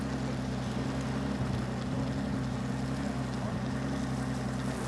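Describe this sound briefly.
A steady low motor hum runs throughout, with a few faint clicks over it.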